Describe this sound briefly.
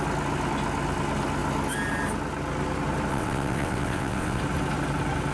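Ford 545D tractor's New Holland four-cylinder diesel engine running steadily while the tractor drives about.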